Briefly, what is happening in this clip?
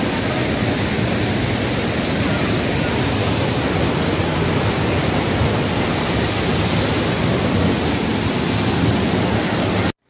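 Steady rush of the Kapila Theertham waterfall in heavy flow, with floodwater running fast down a stone channel.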